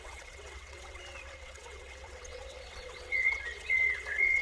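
Birds chirping over quiet outdoor background ambience, the chirps coming thicker from about three seconds in.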